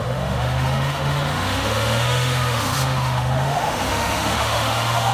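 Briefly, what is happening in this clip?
Pickup truck doing a burnout. The engine revs hard, its pitch rising and falling a few times, over the steady screech of the spinning rear tyre on the pavement.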